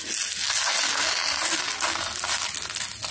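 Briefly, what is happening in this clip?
Steel spoon scraping and pressing a thin rice-flour crepe against an oiled iron kadai as the pitha is folded and rolled.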